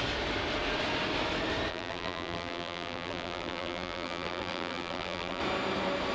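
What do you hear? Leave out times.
Two QUBE VL-class diesel-electric locomotives (VL360 and VL356) hauling a long steel freight train at speed, with a steady low rumble.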